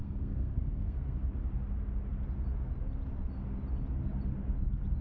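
Steady low rumble with a constant hum, like a running motor, with faint short high chirps repeating over it.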